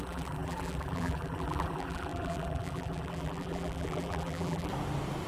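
Street traffic noise: a steady hum of passing cars.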